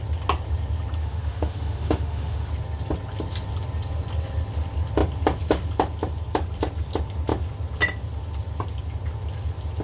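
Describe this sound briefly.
Chinese cleaver slicing braised beef brisket on a round tree-trunk wooden chopping block: runs of quick, sharp knocks as the blade meets the wood, with short pauses between runs. A steady low hum runs underneath.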